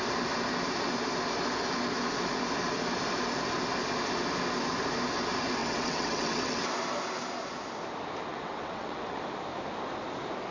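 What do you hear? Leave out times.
Loud, steady machinery noise of a dry-bulk loading chute outloading dolomite into a truck, a continuous hum and hiss.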